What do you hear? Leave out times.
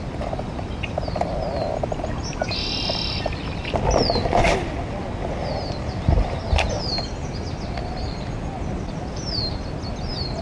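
Small birds chirping, a string of short, high notes that each fall in pitch, with a brief buzzy call just before they start.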